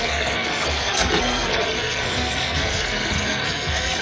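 Diced chicken sizzling steadily in oil in a frying pan, with a single clink of a metal spoon against the pan about a second in.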